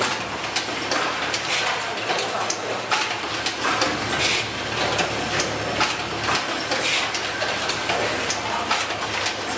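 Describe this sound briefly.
Automatic switch-assembly machines running: a dense, irregular clatter of small metallic clicks and knocks over a steady mechanical hum.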